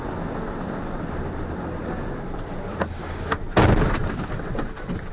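Vehicle collision heard from inside a truck's cab: steady engine and road noise, a couple of sharp knocks, then about three and a half seconds in one loud crash of the impact followed by scattered clattering of debris.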